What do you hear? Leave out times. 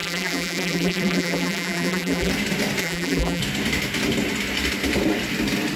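Bachmann model diesel locomotive (Rusty) running along the track with a short goods train: a steady electric motor hum with a rattling whirr of wheels on rail.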